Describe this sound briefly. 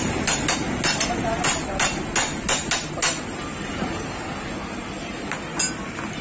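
Hammer blows at the steering head of a Honda TMX125 Alpha motorcycle while its steering-stem bearings are being replaced.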